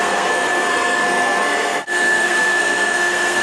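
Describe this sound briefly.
Woodworking power tool running steadily with a steady whine over a loud rush, machining wood.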